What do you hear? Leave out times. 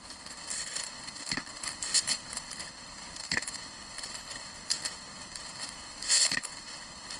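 Computer mouse button clicking.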